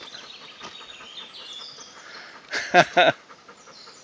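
Dog panting faintly while sitting in a mud puddle to cool off in the heat, with two short, loud vocal sounds close together about three seconds in.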